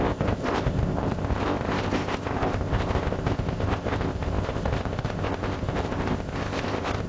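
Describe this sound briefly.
Steady wind rushing and buffeting over the microphone of a moving motorcycle, with the vehicle's running and road noise low beneath it.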